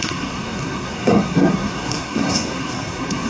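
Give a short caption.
Small metallic clicks and taps of tweezers and fingers against a phone's freshly soldered metal SIM card slot, over a steady hiss.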